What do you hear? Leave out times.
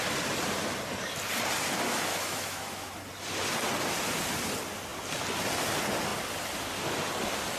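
Small waves breaking and washing up a sandy beach.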